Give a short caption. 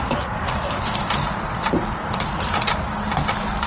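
Food-prep handling noise: hands working seasoning into raw quail meat in a plate set in a steel pan, with scattered light clicks and knocks, over a steady low hum.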